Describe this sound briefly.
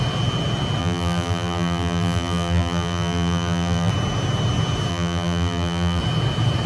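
Thread-rolling machine running as it rolls threads onto socket cap screws: a loud, steady low mechanical hum.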